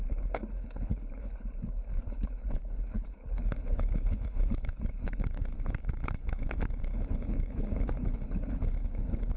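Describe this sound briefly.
Bicycle riding over rough ground, heard through an action camera: steady wind rumble on the microphone with constant rattling and knocking from the bike and camera mount.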